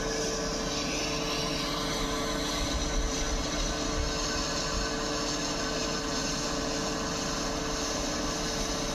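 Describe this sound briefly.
Steady mechanical hum of the dam's water pumping machinery, with water rushing and splashing as it pours from the outlet pipe into the reservoir.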